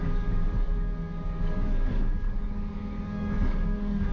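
Takeuchi excavator's diesel engine and hydraulics running steadily under load while the bucket digs, heard inside the cab as a low rumble with a constant whine over it.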